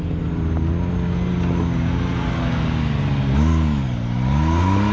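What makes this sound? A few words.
vehicle engine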